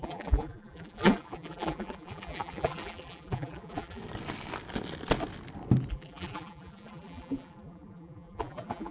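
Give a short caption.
A cardboard trading-card box being pulled open and card-pack wrappers being torn and crumpled by gloved hands.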